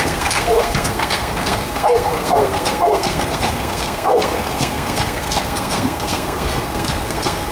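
Distant horse's hoofbeats on a wet sand arena, a faint quick rhythm of ticks, with a few short pitched calls between about one and a half and four seconds in.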